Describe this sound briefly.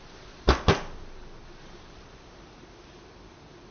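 A few sharp clinks and knocks of glass and ceramic kitchenware being handled on the worktop.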